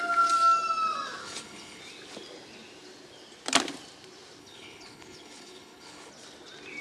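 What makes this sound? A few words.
rooster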